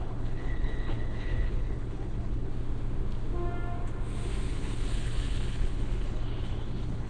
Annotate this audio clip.
Train arriving and departing, Khotkovo station around 18.30 10 Oct 2021
binaural, locomotive, Moscow, passing, railroad, rail-way, region, trains